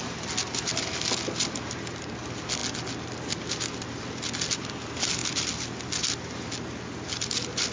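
AoShi WRM 6x6 speed cube being turned quickly by hand: an irregular run of plastic clicks and clacks from the layers, a few of them sharper, over a steady low hum.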